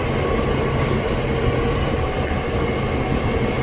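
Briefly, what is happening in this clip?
Freight train rolling slowly past, its loaded wagons making a steady rumble on the rails with a faint steady hum.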